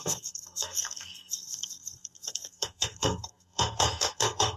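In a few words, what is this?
bowl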